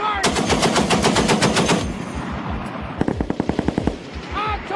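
M2 .50 caliber heavy machine gun firing on automatic in three bursts of rapid, evenly spaced shots, roughly ten a second. The first burst lasts about a second and a half, a shorter one comes around the middle, and another starts near the end.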